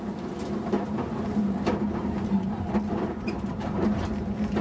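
Subaru Impreza WRX STI rally car's turbocharged flat-four engine heard from inside the cabin, holding a steady note at speed. Scattered sharp knocks and clicks come through the body.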